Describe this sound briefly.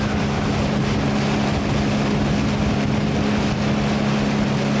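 Outboard motor of a small boat running at a steady speed, a constant drone with no change in pitch.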